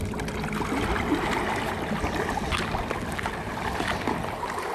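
Water churning and lapping as an inflatable dinghy driven by a small electric outboard moves away, with a few light clicks.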